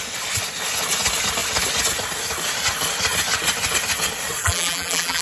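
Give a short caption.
Domestic steam cleaner's narrow nozzle jetting steam onto soapy caravan canvas.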